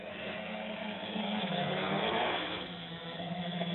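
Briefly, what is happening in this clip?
Armattan CNC-355 quadcopter's four brushless motors and propellers humming in flight.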